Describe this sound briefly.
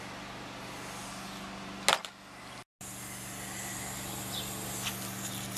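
Steady low hum of running air-conditioning equipment.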